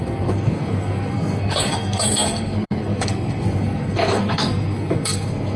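Metal clinks and knocks as an espresso machine's portafilter is handled and fitted into the group head: a few sharp clinks about two seconds in and a few more between four and five seconds, over a steady low hum.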